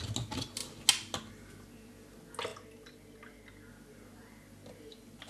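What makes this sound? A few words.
drink carton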